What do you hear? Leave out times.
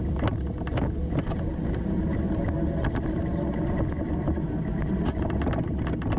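Steady low rumble of road and wind noise from riding a bicycle, with scattered short clicks and rattles throughout.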